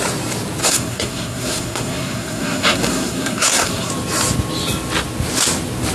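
A dog digging in loose, gravelly dirt with its front paws: irregular scratching and scraping strokes, the loudest about half a second in, around two and a half to three and a half seconds in, and near the end.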